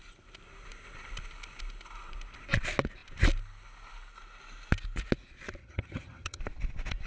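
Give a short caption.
Skis scraping and swishing over snow on a steep descent, in uneven surges.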